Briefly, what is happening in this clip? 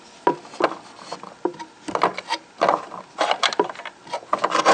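Small plastic toy pieces clicking, knocking and rattling against a plastic toy-kitchen counter as they are handled, in a string of short taps and brief clattering runs.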